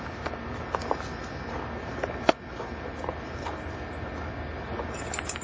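Scattered light rustles and small clicks of a young dog nosing and pawing through wood chips and dry leaves, with one sharper click about two seconds in and a cluster of crackles near the end.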